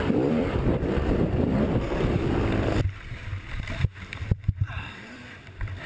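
Dirt-bike engine revving up and down, heard from the rider's helmet camera. About three seconds in it cuts off abruptly to a quieter scene with a cluster of sharp knocks and thuds as the bike goes down, and another knock near the end.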